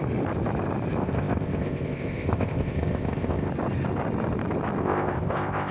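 Wind buffeting the microphone of a phone carried on a moving small motorbike, with the motorbike's engine running underneath. The noise is steady and loud throughout.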